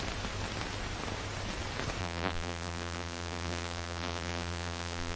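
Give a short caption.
Steady hiss with scattered faint clicks and a low hum, unchanging throughout: the surface noise of an old film soundtrack.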